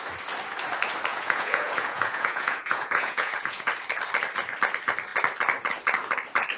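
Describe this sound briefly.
Audience applauding.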